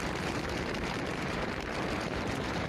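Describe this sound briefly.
Steady road and wind noise of a moving car, picked up by a phone held at the open window, with the wind buffeting the microphone.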